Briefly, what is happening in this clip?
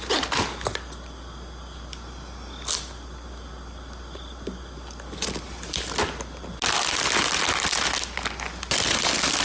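Plastic snack packaging crinkling and rustling as it is handled, after a few separate clicks and taps.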